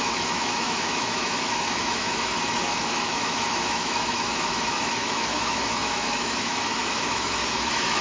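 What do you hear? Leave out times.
Large sawmill band saw running steadily with a mechanical hum, its blade not yet in the wood.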